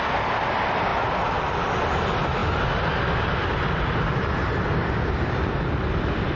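Boeing 737's twin CFM56 turbofan engines at high thrust as the airliner rolls down the runway for takeoff: a loud, steady jet noise with a deep rumble that builds from about two and a half seconds in.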